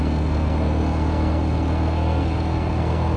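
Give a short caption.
SYM ATV engine running steadily while riding on a paved road, its pitch shifting slightly with the throttle a few times.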